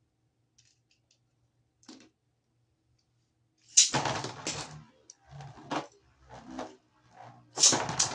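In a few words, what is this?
spinning top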